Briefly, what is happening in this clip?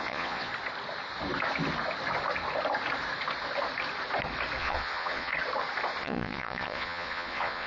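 Small waves lapping and splashing against the hull of a Contender sailing dinghy, with scattered sharp clicks and knocks from the boat.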